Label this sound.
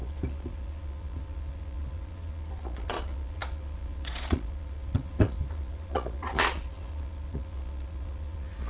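Play-Doh rolling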